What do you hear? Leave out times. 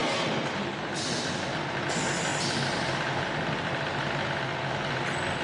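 Rotor aluminium die casting machine running.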